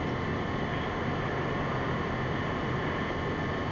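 Fire engine's engine running steadily at the fire scene, heard from inside the cab as a constant drone with a steady hum.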